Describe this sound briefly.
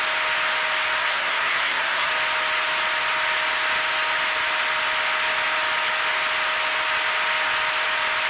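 HobbyZone Super Cub RC plane's electric motor and propeller running at a steady pitch, heard from the onboard camera with a loud rush of air over it.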